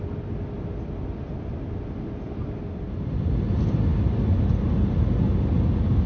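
Airbus A319 cabin noise heard from a window seat over the wing on approach: a steady low rumble of engines and airflow with a faint steady hum. About halfway through the hum drops away and the rumble gets louder.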